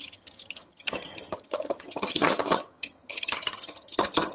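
Small toys being handled and set back in place: a quick, irregular series of clicks, taps and light clattering, with some fumbling.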